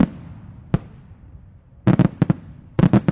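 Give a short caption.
Daylight fireworks shells bursting in the sky.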